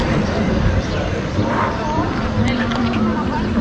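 Outdoor pedestrian street ambience: indistinct voices of passers-by over a continuous background hum.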